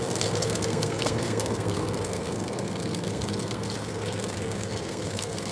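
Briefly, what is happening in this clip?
Grated potato and carrot patties sizzling steadily in hot olive oil in a frying pan, a dense, even crackle with a faint steady hum underneath.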